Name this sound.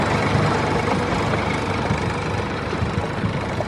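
tractor engine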